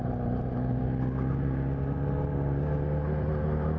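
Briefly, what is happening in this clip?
Kawasaki Z1000's inline-four engine through a newly fitted four-into-one exhaust, under way at moderate revs.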